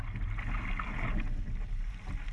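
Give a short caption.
A Musto Skiff sailing dinghy under way in a blow: wind buffets the onboard camera's microphone with a heavy rumble, while water rushes and splashes along the hull. Short knocks and splashes come through as the boat is tacked.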